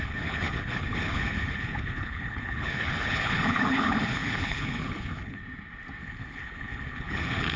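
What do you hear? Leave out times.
Rushing wind on the camera's microphone during a fast speed-flying descent, a rumbling roar that swells and fades as the airspeed changes.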